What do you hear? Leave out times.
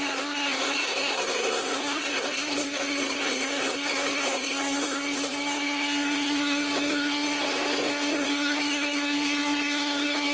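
White electric hand mixer running steadily at a constant pitch, its beaters whipping egg whites in a glass bowl.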